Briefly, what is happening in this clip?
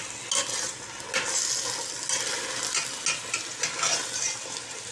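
White beans frying in oil and pepper paste in a stainless steel pot, a steady sizzle, while a spoon stirs and scrapes through them with irregular clicks against the pot.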